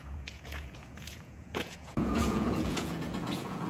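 Footsteps walking up to a supermarket entrance, then, about halfway through, a sudden rise to the store's steady indoor background hum as the doorway is passed.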